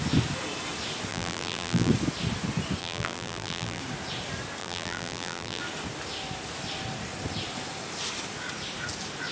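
Outdoor background with faint bird chirps repeating throughout, and a couple of short louder bursts of handling or voice near the start and about one and a half seconds in.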